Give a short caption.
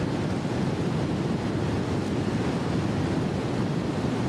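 Loud, steady rush of river whitewater pouring over a weir and churning below it.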